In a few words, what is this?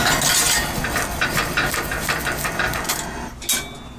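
sizzling meat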